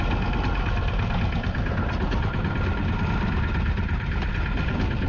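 A fishing boat's engine running steadily at idle, a constant low throb with a faint whine above it.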